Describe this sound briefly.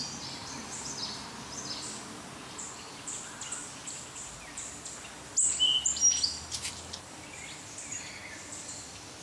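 Small songbirds chirping and singing in short, intermittent bouts of high notes and trills, over a faint steady background hum.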